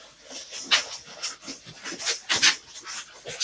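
Latex 260 modelling balloons squeaking and rubbing against each other in the hands: a series of short squeaks as a newly inflated balloon is pushed into the central twist joint.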